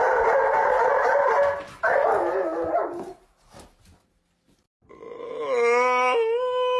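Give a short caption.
Dogs howling: two long, rough howling cries.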